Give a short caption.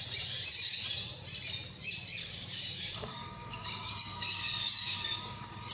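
A big feeding flock of dusky-headed parakeets calling all at once: a dense, unbroken chatter of overlapping harsh squawks and chirps that swells and eases.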